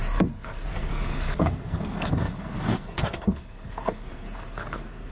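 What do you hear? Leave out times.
Wooden cockpit locker lid being set into its frame and handled.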